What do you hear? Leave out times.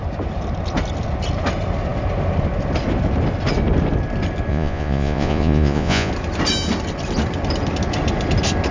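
Freight train led by EMD F-unit diesel locomotives passing close by: a steady low engine rumble with the clicking and creaking of wheels over the rails.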